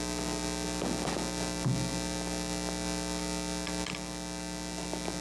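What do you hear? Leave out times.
Steady electrical mains hum on the audio line, with a few light knocks as things are handled at the lectern.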